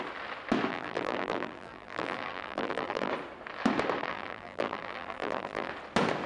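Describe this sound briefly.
Aerial fireworks display.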